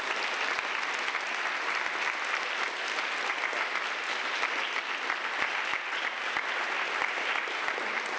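A large audience of schoolchildren applauding in a hall: dense, steady clapping that breaks out all at once.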